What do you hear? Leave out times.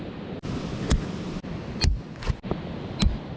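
Aluminium tent poles clacking as a canvas swag is put up.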